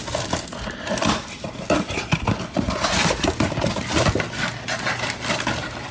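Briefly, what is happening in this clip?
Plastic shrink-wrap crinkling and tearing as a trading-card blaster box is unwrapped and its cardboard handled, in many small irregular crackles and scrapes.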